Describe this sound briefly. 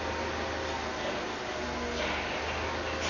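Forklift engine running, with loud rattling and clanking several times as the lathe hanging from its forks in chains is shaken for a drop test of the hanger.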